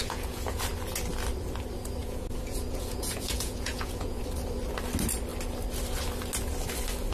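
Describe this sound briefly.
Paper wrappers around egg rolls crinkling and tearing as they are handled and peeled back, in scattered short rustles.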